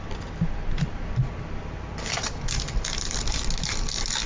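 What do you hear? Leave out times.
Foil wrapper of a 2023 Panini Legacy football card pack being torn open and crinkled by hand.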